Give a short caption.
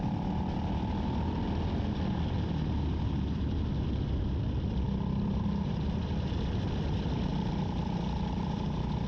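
Cadet wing sprint car's engine running at speed, heard from on board as the car laps a dirt oval.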